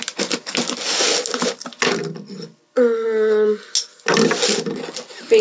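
Utility knife slicing through packing tape and cardboard on a box, with scraping and tearing stretches, a sharp knock about two seconds in and another near four seconds. A short hummed voice note comes around three seconds.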